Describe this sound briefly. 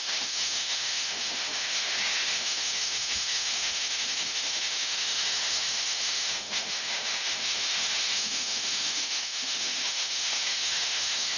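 Hose-fed forced-air dog grooming dryer blowing, a loud steady rushing hiss that shifts a little as the nozzle is moved over the coat.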